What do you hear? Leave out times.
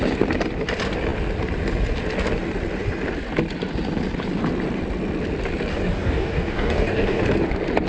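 Mountain bike being ridden over a rough dirt trail: the tyres rumble over the ground while the bike clatters and rattles over bumps.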